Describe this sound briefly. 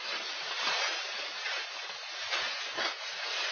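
Perlite pouring and rustling out of a plastic bag into a plastic barrel: a steady gritty hiss that swells and eases as the bag is tipped and shaken.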